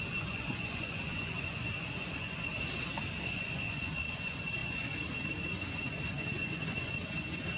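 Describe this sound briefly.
Passing motor vehicles.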